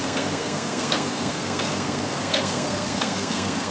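Hermle weight-driven pendulum wall clock ticking faintly and evenly, about six ticks from the escapement as the pendulum swings.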